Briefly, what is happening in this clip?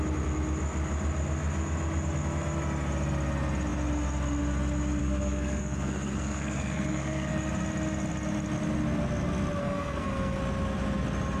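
Diesel engines of loaded light trucks running steadily as they pull up a steep climb, their pitch drifting slowly up and down.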